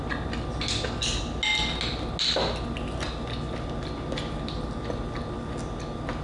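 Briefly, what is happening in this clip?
Close-miked chewing and wet mouth sounds of a person eating mussels, with a few short sharp clicks.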